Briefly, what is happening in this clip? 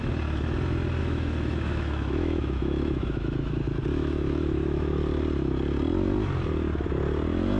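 KTM 250 XC-F single-cylinder four-stroke dirt bike engine being ridden hard.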